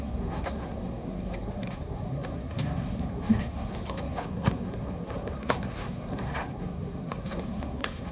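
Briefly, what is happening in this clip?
Cardboard fruit box being folded by hand: irregular sharp clicks and light scrapes as the card sides are creased and pressed into place, over a steady low background noise.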